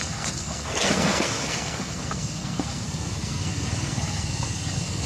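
Gentle water splashing and lapping as a swimming monkey carries its infant through a pond, over a steady low rumble of wind on the microphone, with a louder burst about a second in.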